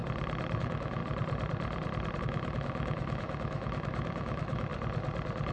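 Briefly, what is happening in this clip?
Brother PQ1500SL straight-stitch sewing machine stitching through a quilt sandwich during free-motion quilting.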